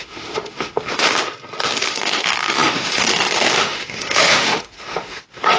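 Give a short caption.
Clear plastic packing tape being peeled and ripped off a bubble-wrapped parcel, with the bubble wrap crinkling under the hands. The rustling and ripping come in irregular bursts.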